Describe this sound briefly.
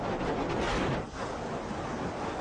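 Wind rushing over the microphone with road noise from a moving motorcycle.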